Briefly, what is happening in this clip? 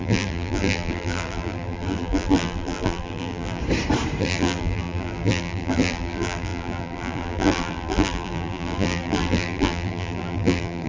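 A departing passenger train's coaches rolling past close by, their wheels clicking and knocking over rail joints in a steady stream under a continuous rumble.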